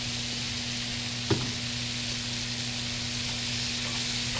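Frozen corn and shredded carrots sizzling steadily in butter in a frying pan while being stirred with a metal spoon, with one sharp knock about one and a half seconds in.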